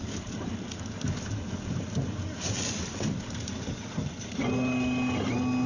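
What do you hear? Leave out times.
Outboard motors running low, with knocks and clanks on the aluminium boats.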